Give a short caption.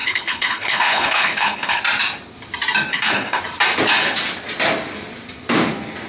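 Pots, pans and metal utensils clattering: irregular clinks and knocks, a few of them sharp and loud.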